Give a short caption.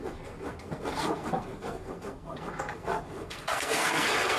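Concrete being mixed by hand on the ground: tools scraping and rasping through the sand, cement and gravel mix in a quick, uneven rhythm of strokes.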